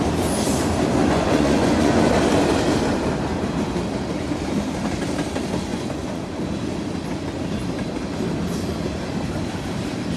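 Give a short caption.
Freight train's tank cars and covered coil steel cars rolling past close by: a steady rumble of steel wheels on rail with a clickety-clack over the rail joints. Brief high-pitched wheel squeals cut in a few times.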